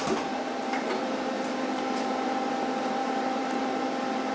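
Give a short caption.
Arc welding on steel tubing.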